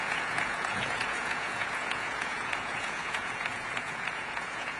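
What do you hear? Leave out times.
A large audience applauding steadily.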